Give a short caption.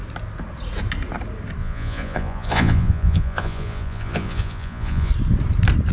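Scattered metallic clicks and knocks of steel parts being handled and fitted as a saw-tooth ring goes into a loader wagon's pickup slip clutch, over a low steady hum.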